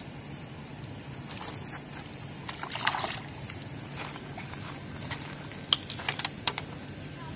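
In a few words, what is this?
insect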